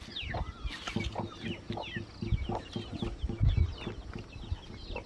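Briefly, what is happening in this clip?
Domestic chickens clucking and peeping, with many short falling chirps throughout.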